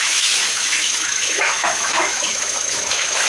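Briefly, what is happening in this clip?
Water scooped and poured from a plastic wash basin over a soaped body, splashing onto a tiled bathroom floor.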